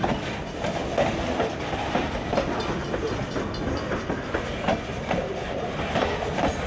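Freight cars of a Vermont Railway train (covered hoppers and lumber-laden centerbeam flatcars) rolling past, with a steady rumble and sharp, irregular clacks as the wheels cross rail joints.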